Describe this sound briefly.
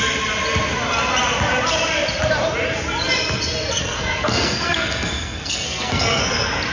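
Basketball bouncing on a hardwood gym floor during a game, with repeated short thuds, under indistinct voices of players and spectators echoing in the large gym.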